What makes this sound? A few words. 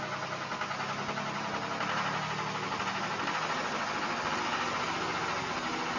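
tractor engine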